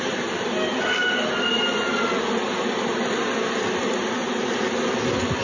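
Steady buzzing hum of a honeybee colony swarming over an open nucleus hive. Near the end comes a single sharp click.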